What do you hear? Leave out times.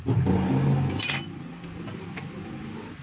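A motor vehicle's engine running close by, swelling and easing in pitch and level.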